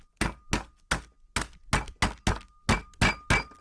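The flat of a Chinese cleaver slapping down on water chestnuts in a plastic zip bag on a wooden board, crushing them, in a steady run of blows about three a second. Each blow has a faint metallic ring from the blade.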